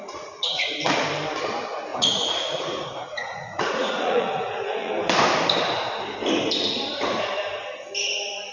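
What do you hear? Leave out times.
Badminton rally.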